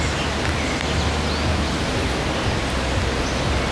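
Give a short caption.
Steady rain falling on tree leaves, with a few faint, short bird chirps.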